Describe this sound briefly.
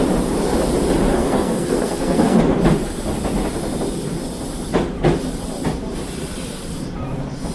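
Running noise of an Osaka Municipal 66 series subway car (early-build, GTO-VVVF), heard from on board: a steady hissing rumble of the train under way.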